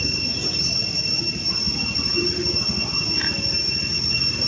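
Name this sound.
insect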